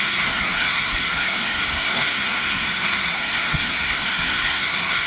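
Steady hiss of water spraying from pond fountain aerators, with a couple of faint low bumps about halfway through.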